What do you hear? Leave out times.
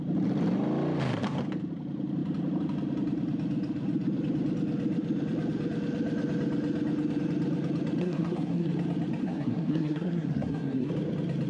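Toyota 1UZ-FE V8 engine running on a test stand under a newly wired Link ECU loom, idling steadily.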